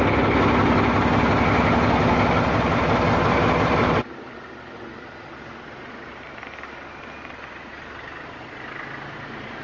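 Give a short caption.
British Railways Class 14 diesel-hydraulic locomotive's Paxman Ventura diesel engine running steadily while the locomotive stands still.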